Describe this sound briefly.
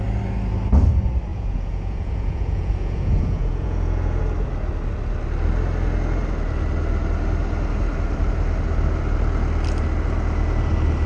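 Old Ursus tractor's diesel engine running steadily while towing a trailer of hay bales.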